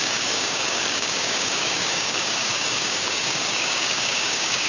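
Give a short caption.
Steady rush of monsoon rain and a running stream, with a constant high-pitched tone running through it.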